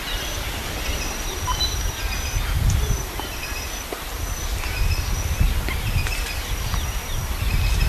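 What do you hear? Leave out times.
Outdoor wetland ambience.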